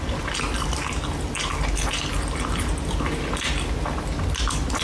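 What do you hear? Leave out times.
Close-up mouth sounds of someone eating cooked snails: chewing and biting, with many irregular sharp wet clicks and smacks.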